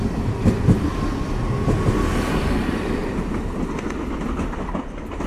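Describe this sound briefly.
SKM suburban electric multiple unit, most likely a Newag Impuls (35WE), running past along the platform and pulling away. Wheels rumble on the rails, with a few knocks over rail joints, under a thin electric traction whine that steps up and down in pitch.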